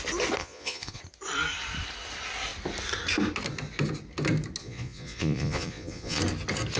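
Metal clicks and sharp knocks as long-nose pliers are picked up from among other tools and then grip and work at a rusted steel retaining clip inside a gas combi boiler, the clip stuck fast with rust. The loudest knocks come about three and a half seconds in and again around six and a half to seven seconds.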